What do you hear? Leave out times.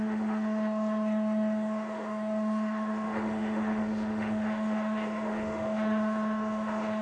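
A steady, low buzzing hum held on one pitch.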